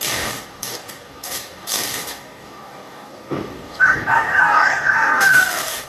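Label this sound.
rooster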